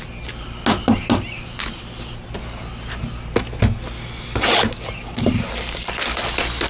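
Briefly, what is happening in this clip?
Plastic and foil card-pack wrappers crinkling and tearing as trading cards are unwrapped and slid into plastic sleeves.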